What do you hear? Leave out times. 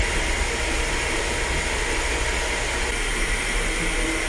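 Sovol SV01 Pro 3D printer running a print: a steady fan hiss with faint steady tones.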